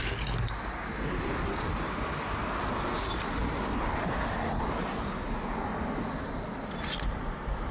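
Birch leaves and twigs rustling and scraping as a climber moves through the crown and grabs branches, with a few sharp clicks.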